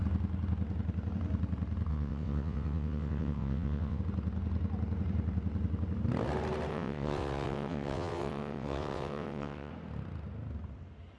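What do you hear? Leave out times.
Honda CG Today motorcycle's single-cylinder four-stroke engine running steadily, after its repair.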